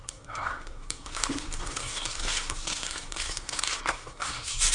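Thin, crisp paper crinkling and rustling as hands fold it over the edges of a card and press it flat, with many small crackles. The rustling grows louder near the end.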